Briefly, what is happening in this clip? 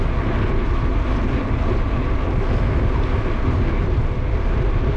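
Wind rushing over the camera microphone and bicycle tyres rolling on asphalt during a steady ride: a constant, loud rush, heaviest in the low end.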